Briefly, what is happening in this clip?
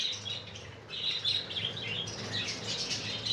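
A large flock of budgerigars chattering and chirping without pause, with wings fluttering as birds take off and land.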